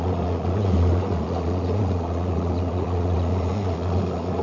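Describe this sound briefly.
Bass boat under way, its Yamaha SHO 115 hp outboard motor running steadily with a low hum, along with water noise from the hull moving through the lake.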